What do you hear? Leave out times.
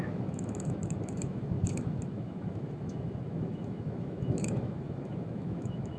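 Low steady rumble of a passenger train running, heard from inside the carriage, with scattered faint clicks.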